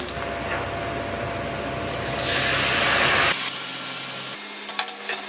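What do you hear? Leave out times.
Chopped onion sizzling as it fries in oil in a metal kadai.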